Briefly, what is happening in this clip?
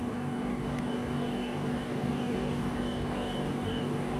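ÖBB Railjet electric train standing at the platform, its equipment giving off a steady electric hum made of several even tones that do not change.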